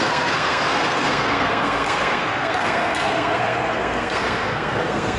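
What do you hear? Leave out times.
Ice hockey rink sound during play: a steady scrape of skates on the ice, a few sharp knocks of sticks and puck, and spectators' voices in the background.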